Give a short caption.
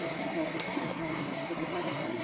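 Interior of a c2c Class 357 Electrostar electric multiple unit on the move: a steady whine from the traction motors over the rumble of the wheels on the rails, with a few sharp clicks scattered through it.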